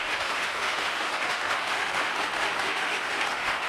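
Live audience applauding a joke: dense, steady clapping.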